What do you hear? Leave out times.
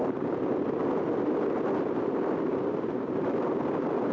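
Steady wind blowing on the microphone, a loud even rushing noise.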